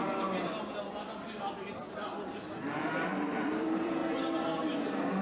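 Cattle mooing: several long, drawn-out calls one after another, one falling in pitch near the start and a long steady one in the middle, over a murmur of voices.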